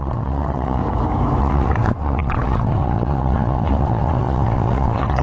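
Inside a running dishwasher: the wash pump hums steadily under a constant wash of water spray hitting the racks and the camera, muffled by a waterproof camera housing. The sound shifts abruptly about two seconds in and again near the end.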